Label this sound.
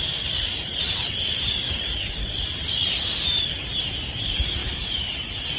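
birds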